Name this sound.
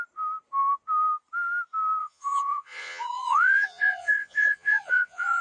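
puppies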